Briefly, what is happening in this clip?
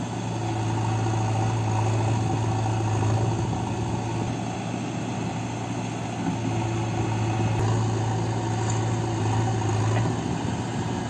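Diesel engines of a Mahindra 585 DI tractor and a JCB 3DX backhoe loader running together in a steady hum. The engine note shifts a few times as the backhoe works.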